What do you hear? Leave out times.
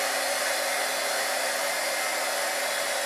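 Handheld embossing heat gun switched on and blowing hot air steadily, a smooth rush of air over a faint steady motor hum, warming a shell-mosaic piece so the crayon wax will flow into the gaps.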